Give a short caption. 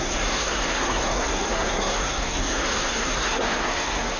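Ambience of moving water with soft splashes and a few small clicks, over a steady high-pitched whine.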